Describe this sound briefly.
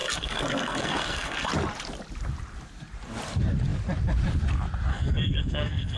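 Canoe paddle strokes splashing and dripping in lake water, with people's voices faintly in the background.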